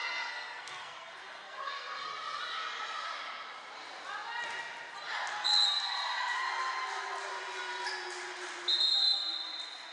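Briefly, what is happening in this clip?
A volleyball match in an echoing gym: a ball is struck and bounces on the hardwood floor amid the players' shouts and spectators' chatter.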